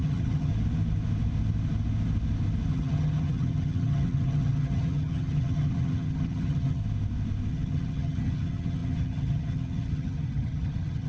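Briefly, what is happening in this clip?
Piper Warrior III's four-cylinder Lycoming O-320 engine and propeller running with a steady drone.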